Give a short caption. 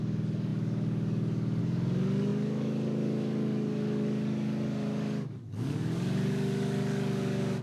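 GMC mud truck's engine revving hard as it churns through deep muddy water: the pitch climbs, drops suddenly and climbs again several times.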